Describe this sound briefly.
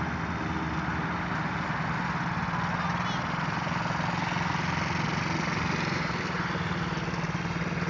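Small engine of a youth ATV running steadily at low speed as the quad drives across grass.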